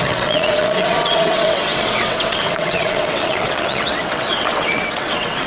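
Birds chirping and twittering, many short rising and falling calls, over a steady low hum.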